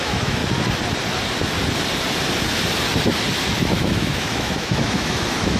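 Strong wind buffeting the microphone in gusts over the steady rush of rough surf breaking on the shore.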